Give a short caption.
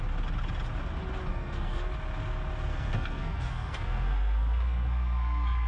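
Heavy diesel equipment engine running.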